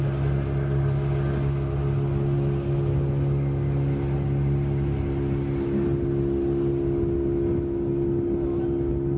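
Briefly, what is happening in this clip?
A motorboat's outboard motor running steadily under way, a constant engine hum made of several steady tones.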